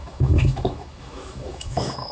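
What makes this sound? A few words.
camera handling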